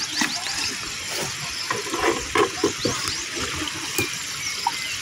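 A few faint knocks of plastic and tin containers being handled on a wooden bench, with one louder knock about halfway through. A few faint high chirps near the end.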